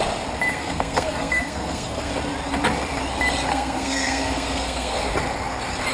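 Electric 1/8-scale RC off-road buggies running on the track: a steady bed of tyre and motor noise with scattered sharp clicks and knocks as the cars land and bump. A few short high beeps sound about one, two and nearly three and a half seconds in.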